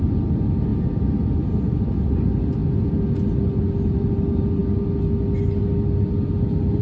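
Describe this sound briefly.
Cabin noise inside an Airbus A320-232 on approach, heard from a window seat over the wing: its IAE V2500 engines and the airflow make a steady, loud rush with a held tone running through it.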